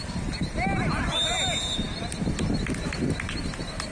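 Players' shouts and calls on an outdoor football pitch, rising and falling in pitch, over dense low thumping and rumble on the microphone. A short, steady high tone sounds about one and a half seconds in, and a run of sharp clicks follows in the second half.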